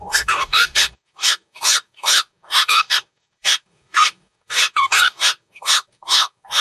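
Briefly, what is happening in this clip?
Black-crowned night herons calling.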